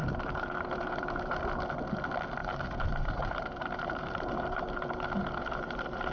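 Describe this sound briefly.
Underwater sound picked up by a GoPro in its housing: a steady hum with two held tones.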